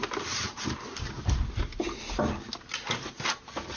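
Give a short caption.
A heavy Fostex 250 four-track cassette recorder being turned over on a foam-filled fabric cushion: the cloth rustles.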